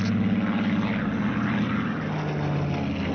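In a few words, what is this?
propeller aircraft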